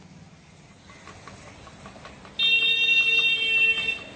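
A vehicle horn sounds once, a loud steady note lasting about a second and a half, over light rapid ticking, about five a second, from a lidded steel pot being shaken to mix cut fruit with masala.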